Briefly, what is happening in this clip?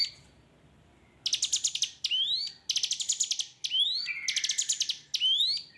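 Hill prinia (ciblek gunung) calling over and over.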